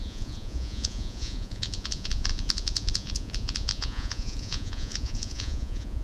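A quick, irregular run of light clicks from long acrylic fingernails tapping a small wooden toy cosmetic bottle, starting about one and a half seconds in and stopping near the end, after soft rustling of a fuzzy knit headband being handled.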